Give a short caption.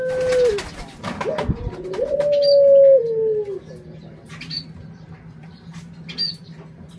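Ringneck doves (Barbary doves) cooing.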